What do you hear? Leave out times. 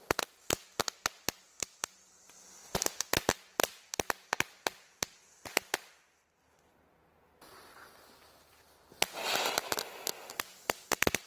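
Three Funke Star Kids crackling fountains, small ground fountains, burning one after another. Each starts with a hissing spray that quickly turns into a rapid run of sharp crackling pops, which thin out to scattered single pops before the fountain dies.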